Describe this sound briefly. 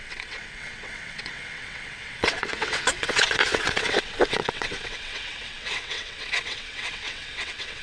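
Steady hiss of wind and road noise on a camera mounted outside a moving car, with no engine note coming through.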